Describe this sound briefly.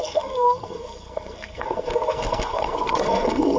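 Pool water heard with the microphone underwater.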